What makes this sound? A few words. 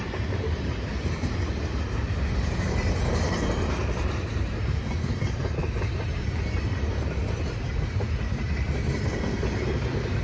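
freight train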